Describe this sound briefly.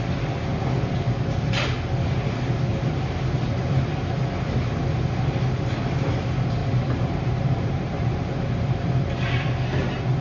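Steady low rumble of a commercial gas wok burner under a large wok of simmering coconut-milk sauce.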